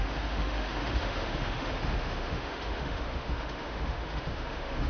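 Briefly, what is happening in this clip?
Heavy rain drumming on a car's roof and windscreen, heard from inside the cabin, over a steady low rumble from the moving car.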